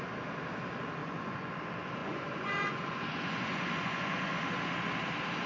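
Fire engine running steadily with a constant whine, and one short vehicle-horn toot a little before halfway.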